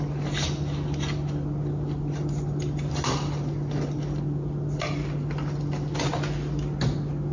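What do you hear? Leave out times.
Scattered small metallic clicks and taps from handling and working loose the parts of a Wilesco model steam engine.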